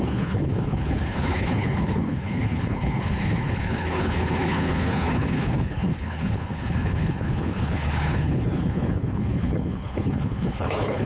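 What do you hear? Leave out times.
Cat 930H wheel loader's diesel engine running steadily under load as the boom and bucket come down and the machine drives, with a faint whine that shifts in pitch.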